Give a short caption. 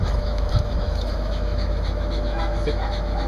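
Small dog panting with its mouth open after running to fetch a ball, a quick, even rhythm of breaths.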